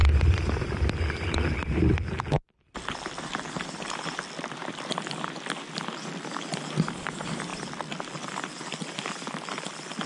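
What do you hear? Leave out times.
Steady rain falling on the lake and the kayak.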